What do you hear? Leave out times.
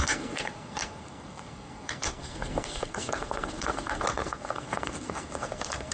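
Screwdriver turning out the screws of a plastic chalk line box: scattered clicks, scrapes and rattles of the metal bit and the plastic case.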